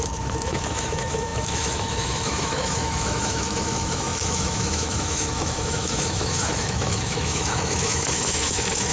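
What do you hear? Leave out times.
Axial SCX10 radio-controlled scale crawler driving over dry leaves: the electric motor and gears give a steady whine while the tyres crunch and rustle through the leaf litter.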